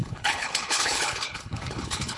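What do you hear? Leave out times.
Dry apple wood chips poured from a bag into the metal chip box of an electric smoker.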